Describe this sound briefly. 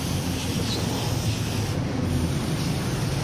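Aerosol carburetor cleaner hissing out through its extension straw into a motorcycle carburetor, in long sprays broken by a few short pauses.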